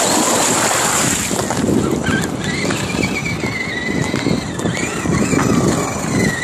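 Water splashing and spraying as an Axial SCX10 RC Jeep crawler drives through a mud puddle, close to the camera, starting suddenly and lasting about two seconds. After that a thin wavering whine carries on over irregular crunching as the crawler drives on gravel.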